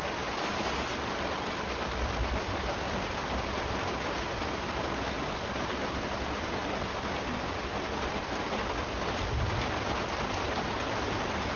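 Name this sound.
rain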